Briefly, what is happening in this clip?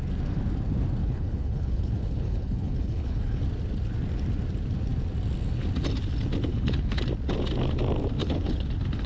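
Wind rumble on a GoPro Hero9's microphone while cycling, with scattered sharp clicks and rattles from the bike.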